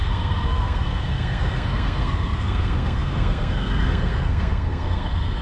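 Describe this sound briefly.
Auto-rickshaw engine running as it drives through street traffic, heard from inside the open cabin as a steady low rumble.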